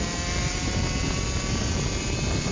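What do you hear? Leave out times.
Two-stroke racing kart engine running hard at high revs.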